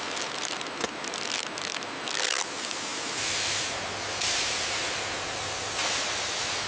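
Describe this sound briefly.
Steady hissing industrial workshop background noise.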